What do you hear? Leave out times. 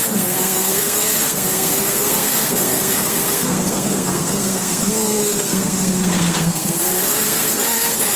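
Onboard sound of a KZ2 shifter kart's 125 cc two-stroke engine at racing speed, its pitch rising and falling over and over as it accelerates and slows through the corners.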